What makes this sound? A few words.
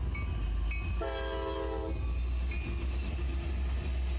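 train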